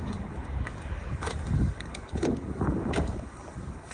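Wind rumbling on a handheld phone microphone, with a few sharp clicks and a louder clunk a little past halfway as a car's driver door is unlatched and swung open.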